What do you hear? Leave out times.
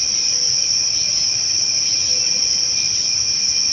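A chorus of night insects, crickets, trilling without a break in one steady high-pitched drone.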